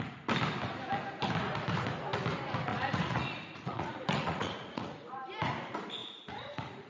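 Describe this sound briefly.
Volleyballs being struck and bouncing on the gym floor over and over at an irregular pace during group drills, mixed with the players' indistinct voices and calls, all echoing in a large sports hall.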